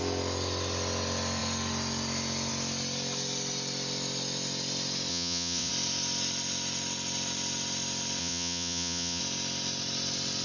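Pneumatic vacuum brake bleeder hissing steadily as compressed air runs through its venturi, drawing brake fluid out of the caliper's open bleed nipple, over a steady mechanical hum.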